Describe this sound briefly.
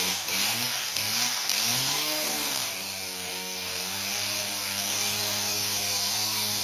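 Farmertec G395XP chainsaw, a two-stroke Husqvarna 395XP clone, running on a chainsaw dyno.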